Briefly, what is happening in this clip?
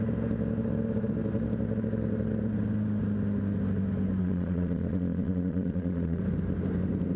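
Sport motorcycle engine running steadily at freeway speed under a rush of wind noise.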